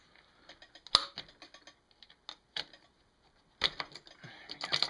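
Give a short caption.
Irregular metallic clicking, tapping and scraping as the camshaft is worked loose by hand and slid out of a Honda ATC110 cylinder head.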